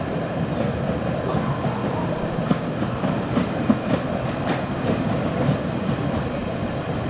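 A 10.25-inch-gauge 2-4-2T tank steam locomotive approaching with its train of carriages: a steady rush of noise with scattered clicks and knocks from the train on the track.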